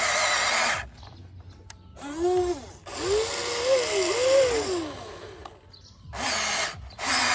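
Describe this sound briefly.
Huina RC excavator's small electric motors and gearboxes whining as the boom, bucket and tracks are driven. The whine starts and stops abruptly in short runs, and its pitch rises and falls as each control is worked.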